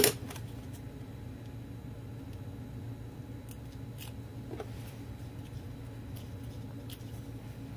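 Two sharp clicks of a small hard tool or object being handled on a craft table just after the start, then a few faint ticks and taps over a steady low hum.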